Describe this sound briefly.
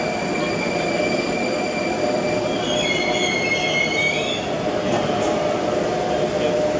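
Metro train noise.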